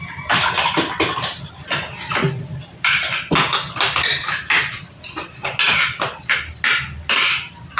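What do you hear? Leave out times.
Cutlery clinking and scraping on plates as several people eat, in quick irregular clicks and short scrapes.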